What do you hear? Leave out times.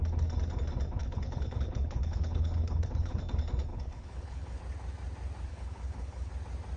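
Narrowboat's diesel engine idling with a steady, even knocking chug.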